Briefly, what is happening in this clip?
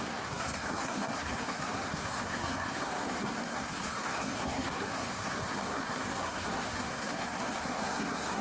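A small, shallow stream running steadily, its water spilling over a low step into a shallow pool in an even, unbroken rush.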